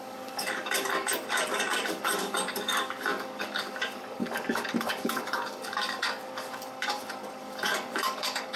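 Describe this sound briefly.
Steel angle pin being worked back and forth in a freshly tack-welded collar on a tractor's three-point rear blade, with rapid runs of metal clicking, rattling and scraping. The pin is binding in the tight new collar.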